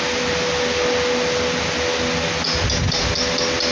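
A faint steady hum over room hiss. In the second half comes a quick run of short, high, sharp ticks, about five a second, with a soft low thud among them.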